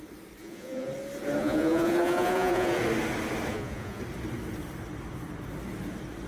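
Aston Martin DB7 Vantage's V12 engine, its rear silencers fitted with home-made silencer delete pipes, heard from inside the cabin. The engine drops away briefly, then revs up loudly under acceleration with a rising pitch from about a second in. After that it settles back to a steady cruise.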